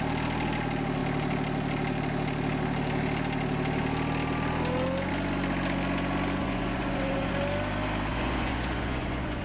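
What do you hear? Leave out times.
Compact tractor's diesel engine running, its pitch shifting a couple of times in the first part.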